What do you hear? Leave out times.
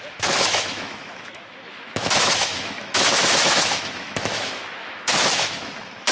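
Gunfire on a firing line from several guns, among them an AK-pattern rifle.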